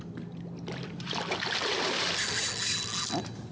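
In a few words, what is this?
fish splash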